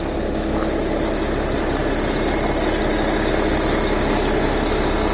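Heavy wrecker's diesel engine running steadily at idle, with the PTO engaged to drive the hydraulics.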